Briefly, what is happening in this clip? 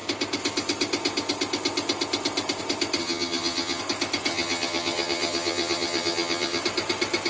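Diesel injector test bench running with a steady whir.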